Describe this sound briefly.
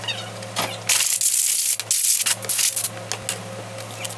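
Hand work on a Cummins 6BTA engine's belt idler pulley on a galvanized steel worktop.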